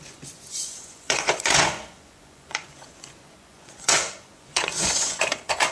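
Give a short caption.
Hard plastic toy pieces of a Fisher-Price Peek-a-Blocks truck knocking and clattering.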